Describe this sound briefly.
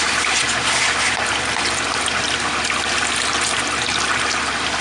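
Water from a garden hose trickling and splashing as a mesh filter sock is rinsed out, steady throughout, with a few small knocks and ticks now and then.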